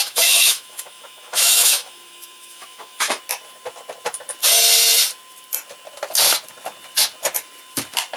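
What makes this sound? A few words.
electric screwdriver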